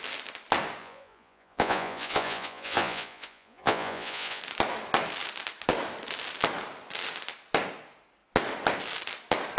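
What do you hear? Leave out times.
Weco Ipanema firework cake firing in volleys.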